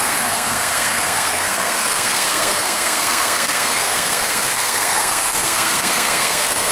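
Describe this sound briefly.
Model railway trains running around a layout's track, one of them a high-speed train model with a yellow nose: a steady running noise from the motors and wheels.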